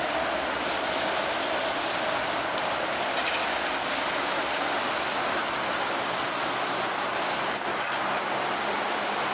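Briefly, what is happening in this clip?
Steady hiss of traffic on a wet road, with a TTC low-floor streetcar rolling past on its rails.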